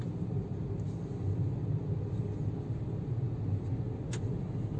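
Steady low road and engine rumble heard inside the cabin of a moving car, with a single brief click about four seconds in.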